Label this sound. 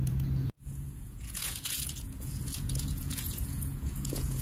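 rustling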